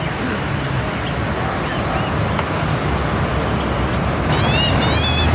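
Australian magpie beginning to carol about three-quarters of the way in: a run of high, wavering, warbling notes that grows louder. Before that there are only a few faint bird chirps over a quiet outdoor background.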